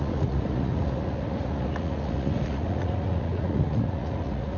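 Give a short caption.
Wind buffeting the microphone on a ship's open deck, over a steady low machinery hum.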